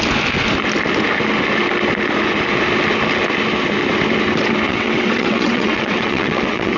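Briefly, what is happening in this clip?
Steady wind rushing over the microphone, starting abruptly a moment in, with a faint low hum underneath.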